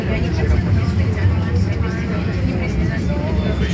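Tram running, heard from inside the passenger car: a steady low rumble, with passengers talking over it.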